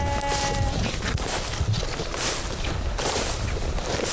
Dorset AONB, Dorchester, Dorset, UK - Walking and sheep talking
Sounds collected whilst walking in a field along the South Dorset Rigdeway. Recorded during a seasonal sound walk, a project run by DIVAcontemporary.
August 2014